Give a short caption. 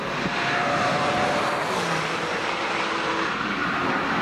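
Porsche 996 GT3 RS's 3.6-litre flat-six engine revving and accelerating hard, its pitch sweeping up and down several times.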